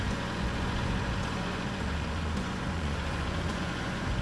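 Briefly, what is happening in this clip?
Kubota compact tractor's diesel engine running steadily as the tractor drives slowly forward with its loader forks lowered.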